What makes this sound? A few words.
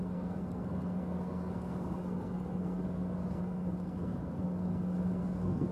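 ship horn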